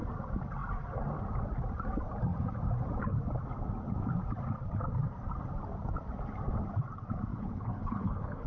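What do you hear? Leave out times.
Water rushing past a submerged camera as a snorkeller swims: a steady, muffled rumbling.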